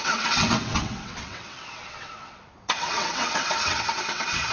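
Race pickup's engine starting and running, its speed and level sagging over the first couple of seconds as it struggles to hold idle with no idle air control on its drive-by-wire throttle; about three seconds in it is suddenly running loud again and keeps going steadily.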